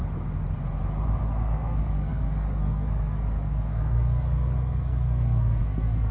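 A steady low rumble with a faint hiss over it, without any distinct knocks or calls.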